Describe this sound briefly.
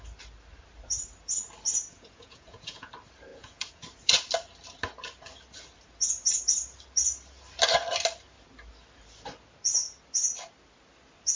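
Kittens at play.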